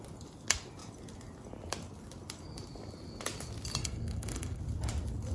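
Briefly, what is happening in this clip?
Small wood fire crackling in a steel barbecue grill.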